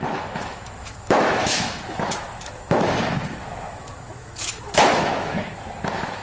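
Gunshots at a shooting range: three loud reports about one and a half to two seconds apart, each trailing off in echo, with fainter pops between them.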